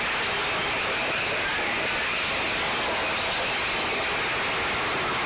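Mine-train roller coaster running along its track: a steady, very loud rush of wind noise and rumble on board the moving train.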